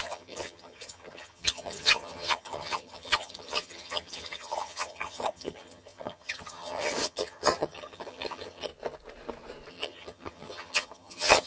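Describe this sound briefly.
Close-miked eating of spicy mutton curry with rice: chewing and biting with many sharp, wet mouth clicks throughout.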